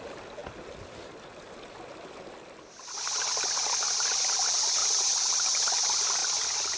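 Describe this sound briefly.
A shallow stony stream flowing.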